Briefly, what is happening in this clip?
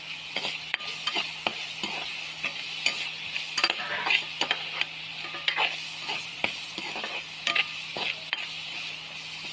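Chopped tomatoes sizzling in hot oil with fried onions and spices in a metal kadhai.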